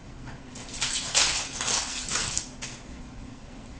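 Hockey trading cards being handled and shuffled by hand: a dry rustling and sliding of card stock lasting about two seconds, starting about a second in.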